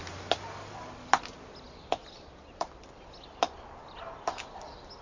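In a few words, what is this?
footsteps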